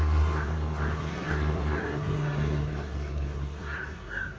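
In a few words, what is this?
bird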